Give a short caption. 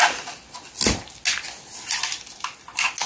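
A few faint, scattered clicks and rustles of handling as an audio cable's plug is pushed into the auxiliary input jack of a small portable voice amplifier.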